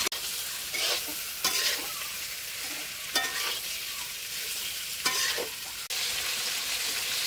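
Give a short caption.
Duck meat frying in hot oil in a metal kadai, sizzling, while a metal spatula stirs and scrapes against the pan with repeated strokes.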